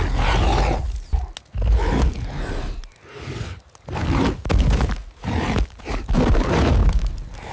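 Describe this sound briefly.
Sabre-toothed cat growling and snarling.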